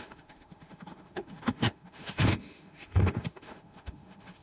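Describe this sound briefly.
Scattered clicks and knocks of hand work on a Stihl FS55 string trimmer being taken apart: a screwdriver turning out screws and the plastic starter housing being worked loose.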